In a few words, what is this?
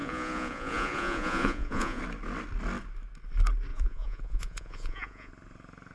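ATV engine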